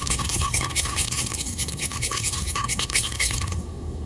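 Mustard seeds, cumin and split urad dal sizzling and crackling in hot ghee in a frying pan, a dense run of fast little pops that breaks off just before the end.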